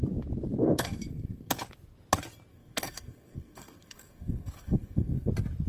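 A series of sharp, short knocks from hand work at the base of a wooden tree stake in stony soil, about four in quick succession and one more near the end. Low gusts of wind buffet the microphone in the second half.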